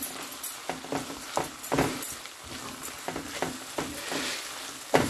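Wooden spatula stirring and scraping spice-coated mussels and potato pieces around a frying pan, in irregular strokes about two a second, over a light sizzle as the curry dry-fries. The strongest scrape comes near the end.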